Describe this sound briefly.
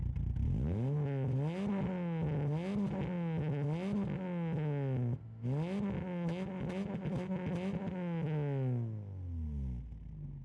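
1997 VW Polo 6N's 1.6-litre naturally aspirated four-cylinder engine, heard at the tailpipe through a home-built stainless steel rear silencer.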